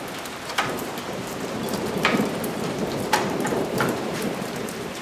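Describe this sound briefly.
Steady rain falling.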